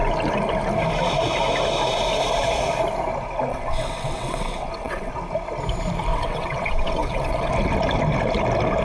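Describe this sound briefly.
Scuba diver breathing through a regulator underwater: quieter stretches of inhaling.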